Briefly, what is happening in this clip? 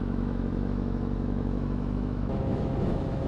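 Inline-four sports motorcycle engines, in several shots joined by cuts.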